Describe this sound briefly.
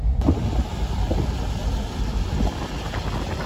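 Road noise inside a moving car on a rain-wet road: a steady low rumble of engine and tyres under tyre hiss.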